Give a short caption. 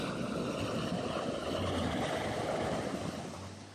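A vehicle driving through deep floodwater, its engine running under the rush and splash of water.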